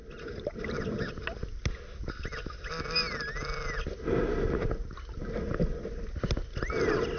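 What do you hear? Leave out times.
Muffled underwater sound of seawater moving and sand being stirred around a submerged microphone, with irregular gurgles and short gliding bubble-like tones.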